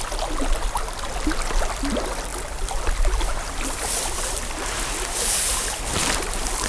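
Steady rush of a flowing mountain stream, with a low rumble underneath.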